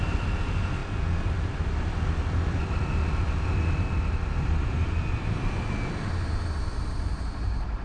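2022 Kawasaki Z400's 399 cc parallel-twin engine running under way on the road, mixed with wind rush on the microphone. A short rise in pitch comes near the end.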